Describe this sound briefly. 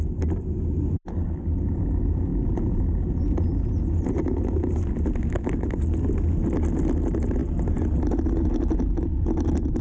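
Loud, steady rumble of wind buffeting the camera's microphone while a mountain bike rolls over a dirt and gravel track, mixed with tyre noise and scattered clicks and rattles from the bike.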